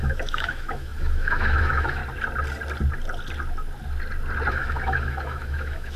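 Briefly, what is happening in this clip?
Canoe paddle strokes pulling through calm water beside a cedar strip canoe's hull, with light water trickling and swishing at each stroke.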